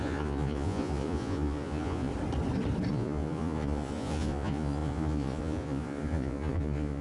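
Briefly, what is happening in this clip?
Train on the 15-inch narrow-gauge line running slowly past another train: a steady low rumble of wheels on the rails, with scattered faint clicks.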